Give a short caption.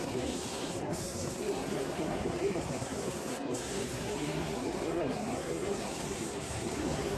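Gravity-feed air spray gun hissing as it sprays epoxy coating onto a condenser coil.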